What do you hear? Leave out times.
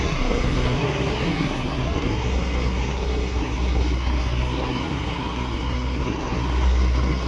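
Alstom Coradia LINT 54 diesel railcars rumbling steadily as one pulls out.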